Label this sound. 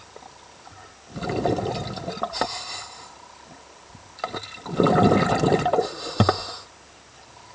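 bubbling water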